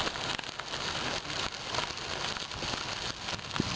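Bicycle tyres rolling over a gravel path: a steady crunching crackle of grit under the wheels.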